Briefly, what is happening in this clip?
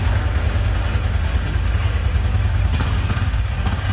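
Motorcycle engine idling steadily, just kick-started now that the remote kill switch has been turned off.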